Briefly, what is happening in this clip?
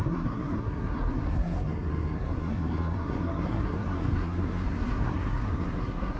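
Mazda ND Roadster's four-cylinder engine running while driving, heard inside the open-top cabin with tyre and wind noise.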